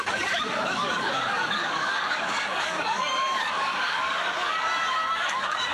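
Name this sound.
audience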